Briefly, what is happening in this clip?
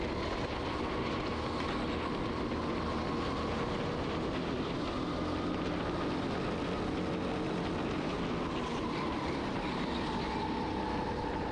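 Go-kart being driven at racing pace, a steady loud motor note whose pitch falls and rises slowly as the kart slows and speeds up around the track.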